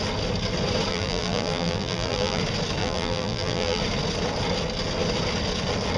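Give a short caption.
Steady mechanical running of a solar and pedal powered boat's drive while under way, even throughout.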